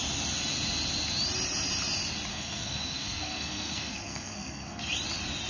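Small electric motors of a toy RC helicopter whirring as the rotor blades spin, a high whine that rises and eases back twice as the throttle is worked.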